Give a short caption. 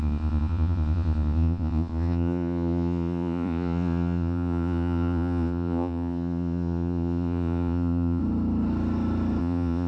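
ATV engine running while riding a rough trail, its pitch rising and falling as the throttle changes.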